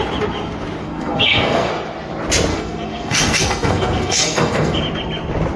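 Pet budgerigars moving about in a cage: several short, sudden bursts of movement and faint high chirps.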